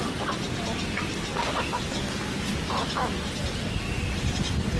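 Chickens clucking while feeding: a handful of short, scattered calls from the flock of hens and a rooster.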